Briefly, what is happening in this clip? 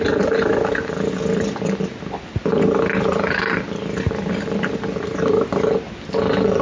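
Cat eating wet food from a stainless steel bowl.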